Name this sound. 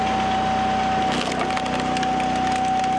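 log splitter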